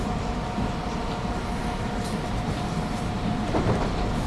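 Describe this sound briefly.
Subway train running along surface track, heard from inside the leading car: a steady low rumble of wheels on rail with a constant high whine.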